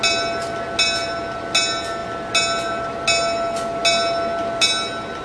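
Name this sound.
locomotive bell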